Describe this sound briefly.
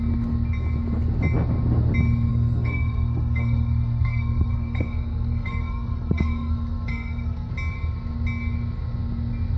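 EMD SD40-2 diesel locomotive, its 16-cylinder two-stroke engine running with a steady low hum as it rolls slowly through the yard.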